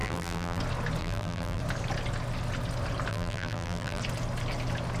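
Flat dumplings (napjak-mandu) sizzling in shallow oil on a griddle: a steady hiss full of small crackling pops, over a steady low hum.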